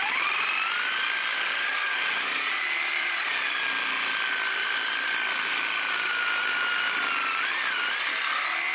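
Reciprocating saw cutting through the cast aluminium housing of an outboard motor's lower unit. It starts right at the beginning, its whine rising quickly as the motor spins up, then runs steadily under load with the rasp of the blade in the metal.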